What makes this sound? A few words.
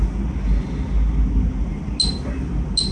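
dosimeter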